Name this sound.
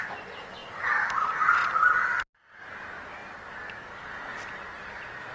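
bird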